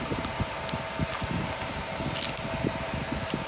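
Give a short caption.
Small handling noises of resin work with a metal palette knife and silicone cups and molds.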